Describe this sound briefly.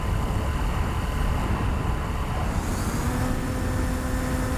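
Wind rushing over a GoPro riding on a Bixler 2 foam RC plane in flight, with the whine of its electric pusher motor and propeller.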